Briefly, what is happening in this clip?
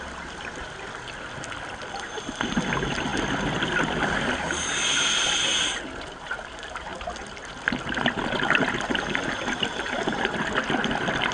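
Scuba diver breathing through a regulator, heard underwater: a short hiss on each inhale.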